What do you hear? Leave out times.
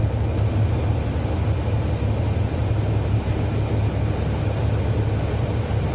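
Diesel transit bus, its Cummins ISL9 engine running steadily as the bus drives.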